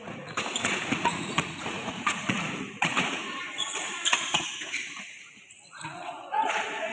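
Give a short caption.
Badminton rally: rackets striking the shuttlecock and players' shoes thudding and squeaking on the court mat, echoing in a large hall.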